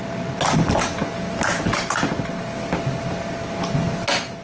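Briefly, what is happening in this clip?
Slime being kneaded, squeezed and pulled apart by hand on a tabletop: irregular wet pops and clicks as trapped air bursts.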